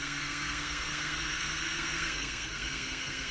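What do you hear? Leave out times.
Sport motorcycle engine running at a steady cruise, its pitch drifting gently up and down with small throttle changes through the curves, over steady wind noise.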